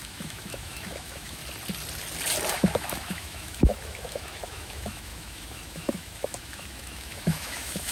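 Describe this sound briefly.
Shallow floodwater trickling and splashing as handfuls of wet leaf debris are scooped off a street drain and tossed aside, with a few brief splashes and two sharp clicks.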